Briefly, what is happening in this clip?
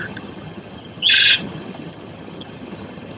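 Mynas at a bird table.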